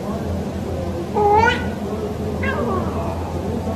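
A baby's short high-pitched squeal about one and a half seconds in, followed about a second later by a fainter second squeal.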